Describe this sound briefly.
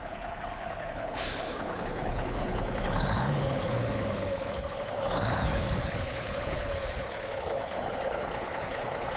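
1996 Freightliner FLD120 semi tractor's diesel engine running steadily.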